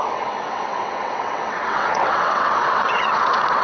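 Melting furnace's burner running with a steady rushing noise that grows louder about halfway through, with a single sharp click near the middle.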